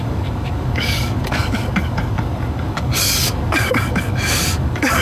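A man's quiet, breathy laughter: a few airy exhalations and short chuckles, more of them toward the end, over a low steady rumble.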